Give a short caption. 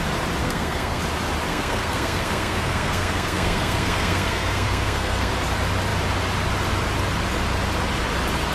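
Light rain dripping on concrete close by, over a steady hiss of busy traffic on wet roads far below, heard from a tower block rooftop, with a low rumble underneath.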